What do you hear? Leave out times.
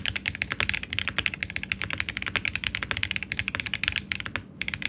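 Fast, continuous typing on a Mode Envoy 65% mechanical keyboard with Keebzncables Ice Kachang tactile switches, a POM plate, a polycarbonate case, no foam and GMK Blot keycaps: a dense run of key clacks.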